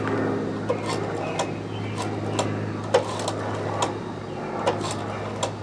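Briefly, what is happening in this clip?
Rotary-dial desk telephone being dialled: the finger wheel is turned to the stop and whirs back on its spring, digit after digit, with many sharp clicks from the dial and the handset. A steady low hum runs underneath.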